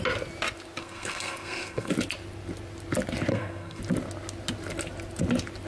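White plastic spatula stirring cooked bacon and mushrooms in a stainless steel Bellini bowl: soft, scattered knocks and scrapes of the spatula against the bowl and blade, with squishy sounds of the food being moved.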